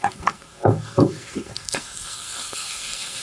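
A few light knocks and taps on a wooden workbench, the loudest about half a second in, then a paper towel wet with denatured alcohol rubbing over plastic pattern sheeting: a faint, steady scrubbing as the pen marks are wiped off.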